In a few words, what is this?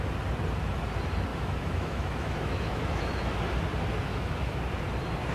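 ambient noise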